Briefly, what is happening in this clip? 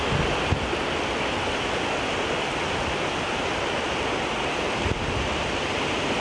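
Shallow sea water washing and rippling at the water's edge: a steady rush that swells and eases slowly.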